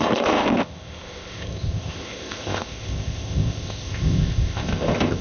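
Loose metal sockets and wrenches clinking and rattling together in a plastic toolbox tray as a hand sorts through them. The clatter is loudest in the first second and is followed by a few lighter clicks and handling noise.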